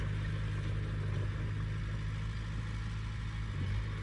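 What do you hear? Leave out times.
Bulldozer's diesel engine running steadily.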